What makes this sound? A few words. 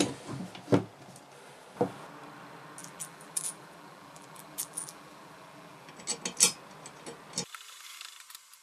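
drill press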